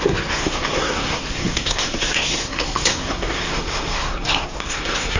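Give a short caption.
Close-miked eating: people chewing and biting food eaten by hand, including leafy lettuce salad, with scattered short clicks.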